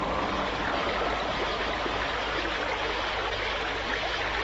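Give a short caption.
A stream and waterfall running: an even, steady hiss of flowing water.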